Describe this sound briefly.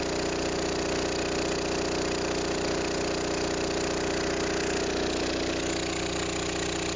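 Onan MDJE two-cylinder diesel generator set running steadily at rated speed, set to 60 hertz.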